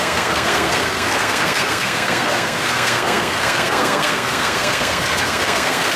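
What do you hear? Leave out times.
Steady rain falling on a corrugated metal roof, a dense, even patter of drops.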